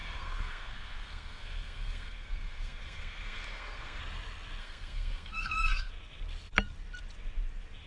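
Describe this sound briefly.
Wind buffeting a helmet-mounted action camera's microphone over the rolling noise of a BMX bike on a tarmac road.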